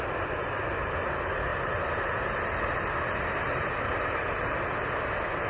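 Boeing 747 on approach with its landing gear down: the steady rushing noise of its four turbofan engines, holding an even level throughout.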